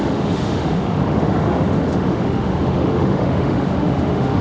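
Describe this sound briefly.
Steady low rumble with a faint hum in it, slowly growing a little louder.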